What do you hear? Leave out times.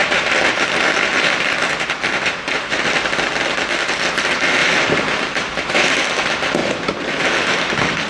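A long string of Chinese firecrackers going off in a continuous, rapid crackle of bangs.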